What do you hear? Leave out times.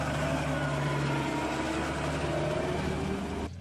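Diesel engines of a Claas Jaguar forage harvester and a New Holland tractor running steadily while chopping maize.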